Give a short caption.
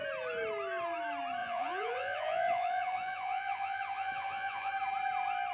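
Several fire truck sirens sounding together.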